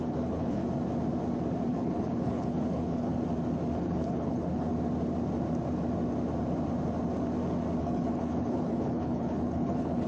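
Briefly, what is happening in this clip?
Steady drone inside the cabin of a Boeing 737-300 in flight: its CFM56-3 turbofan engines and rushing airflow, with a steady low hum.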